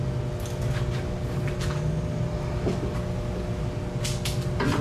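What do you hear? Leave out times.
Handling noises as an adhesive-backed LED light strip is fitted by hand.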